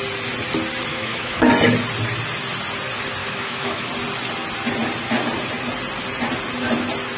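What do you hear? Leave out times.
Small pieces of maida flour dough deep-frying in hot oil in a steel kadai: a steady sizzle of bubbling oil.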